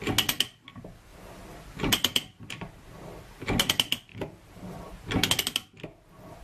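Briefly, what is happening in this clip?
Ratcheting pipe threader cutting a half-inch BSP thread on an aluminium bar: the pawl clicks in a short burst on each swing of the handle.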